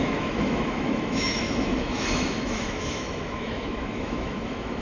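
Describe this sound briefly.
Electric-hauled passenger train arriving alongside a station platform. A steady hum comes as the locomotive passes.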